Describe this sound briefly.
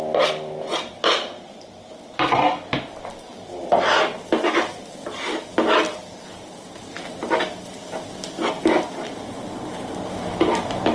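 Wooden spatula scraping and knocking on a Tefal Maxi Plancha electric griddle plate, stirring chopped food that sizzles in hot oil.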